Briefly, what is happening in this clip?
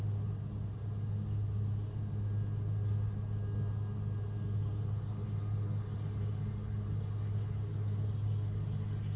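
A steady, unbroken low mechanical drone heard from inside a car's cabin, the sound of a running engine or machine close by.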